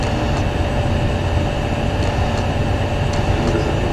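Steady low background hiss with a faint constant hum and a few faint, scattered ticks.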